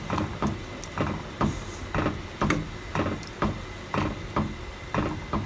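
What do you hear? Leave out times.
A ladle stirring thick chicken rice porridge in a pot.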